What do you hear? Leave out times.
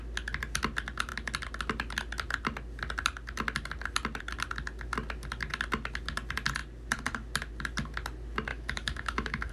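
Steady, fast typing on an NK65 Entry Edition mechanical keyboard with Creampaca switches and Akko Neon double-shot keycaps: a continuous stream of key clacks.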